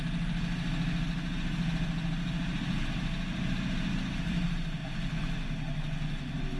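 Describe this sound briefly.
The turbocharged Cummins NH-180 six-cylinder diesel of an International F-210D dump truck running steadily as the truck drives along, heard from inside the cab.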